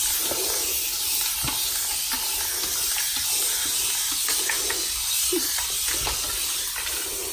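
Misting spray bottle spritzing water onto hair: a steady hiss with a few faint clicks.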